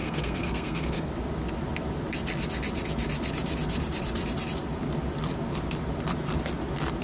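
Nail file rasping back and forth along the edge of a raw carbon-fibre RC part, wet-sanding off the sharp stamped edge so it won't splinter. Two runs of quick scratchy strokes are followed by a few scattered ones.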